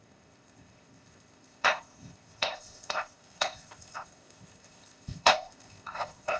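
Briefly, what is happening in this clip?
Utensil tapping and scraping in a nonstick electric skillet as a pat of butter is pushed around and spread: a scatter of short clicks and scrapes.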